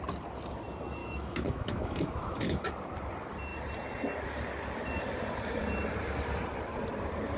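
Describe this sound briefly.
Fuel cap and pump nozzle being handled at a car's filler.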